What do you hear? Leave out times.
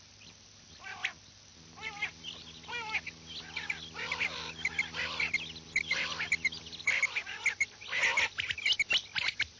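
Female quail calling: a fast series of short, high calls, with sharp clicks among them.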